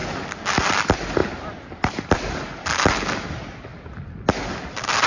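Mad Fire Box firework cake firing shot after shot: about nine sharp bangs a few tenths of a second to a second and a half apart, each followed by a hiss as the shells break into stars.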